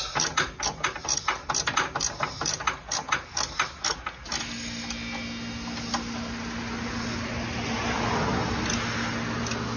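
A hand ratchet clicking about three times a second as it turns a 5 mm hex bit to tighten a bolt, stopping about four and a half seconds in. A steady low hum follows, swelling a little midway, with a few single clicks.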